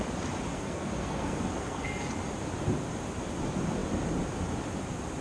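Wind on the microphone, a steady low rumble, with a short high tone about one and a half seconds in and a soft thump about two and a half seconds in.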